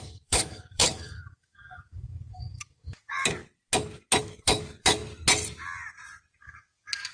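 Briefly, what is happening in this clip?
Hammer blows on a steel chisel driven into an old cast-iron cylinder liner in a diesel engine block.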